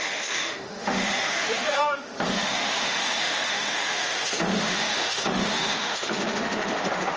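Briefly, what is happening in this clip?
1880 Allen portable pneumatic riveter running on compressed air while driving 3/4-inch rivets into a locomotive smokebox-to-boiler joint: a loud, steady rush of machine noise broken by a few short pauses.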